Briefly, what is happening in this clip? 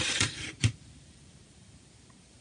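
Plastic CD jewel case and its paper booklet being handled.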